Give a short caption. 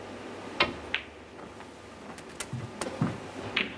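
Snooker balls clicking: the cue tip striking the cue ball and balls knocking together as shots are played, a scattered series of sharp clicks over soft room noise.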